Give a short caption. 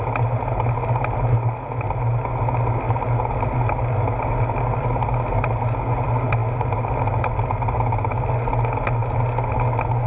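Steady rumble of riding noise picked up by a handlebar-mounted GoPro on a bicycle rolling over a wet road, wind and road vibration with scattered small knocks from the bumps.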